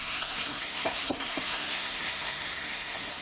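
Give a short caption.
Wet ground green masala paste sizzling and spitting as it goes into hot oil with browned onions and whole spices in a metal pot.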